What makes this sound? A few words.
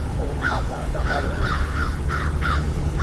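bird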